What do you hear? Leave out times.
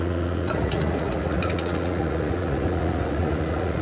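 John Deere 333G compact track loader's diesel engine running steadily while it drives a Reist Rotorake hydraulic power rake through soil. A few brief sharp ticks are heard.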